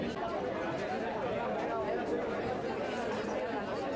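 Crowd chatter: several people talking at once, overlapping voices at a steady level with no single clear speaker.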